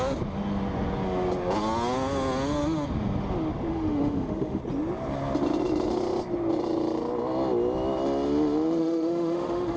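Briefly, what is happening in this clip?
Yamaha Banshee's two-stroke twin engine with Toomey T5 replica drag pipes and twin Keihin 28 mm carbs, ridden hard.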